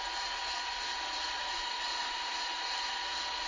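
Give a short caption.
Television static.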